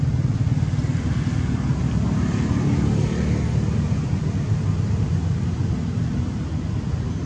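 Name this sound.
baby monkey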